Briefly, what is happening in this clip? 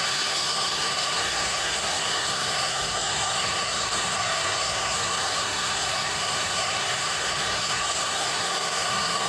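Milling machine spindle running steadily with a multi-tone whine as a small tungsten drill bit bores into a broken M4 steel bolt in a cast throttle body.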